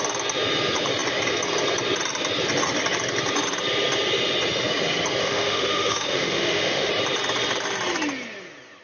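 Electric hand mixer whirring steadily as its wire beaters whip eggs to a foam in a glass bowl. About seven and a half seconds in it is switched off and its pitch falls as the motor winds down, followed by a few light knocks.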